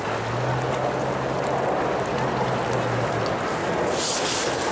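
Outdoor river ambience: an even hiss of flowing water, with a low steady hum through the first few seconds and a brief hissing rush about four seconds in.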